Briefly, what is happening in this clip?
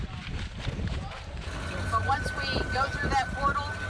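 Tour boat engine running steadily, a low hum with a steady high whine above it, under the chatter of passengers on an open deck.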